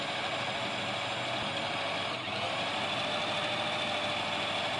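Electric food processor running at full speed, its blade chopping bread crumbs and cocoa powder into a fine chocolate crumb: a steady motor whine with grinding. The motor dips for a moment about two seconds in, then spins back up.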